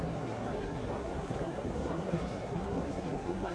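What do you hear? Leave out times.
Vintage BMT Standard subway car running through a tunnel at speed, heard from inside the car: a deep, steady running noise of wheels and motors, with indistinct passenger chatter over it.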